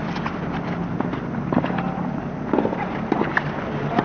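Tennis balls being struck by rackets and bouncing on the court: a scattering of sharp, irregular pops, the loudest about two and three quarters and three and a quarter seconds in.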